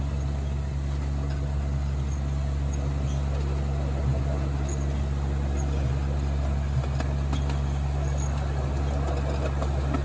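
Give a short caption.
Ride-on miniature park train running along its track, its locomotive giving a steady low drone with the rumble of the cars on the rails.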